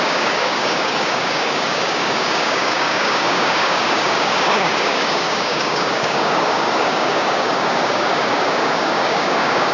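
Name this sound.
river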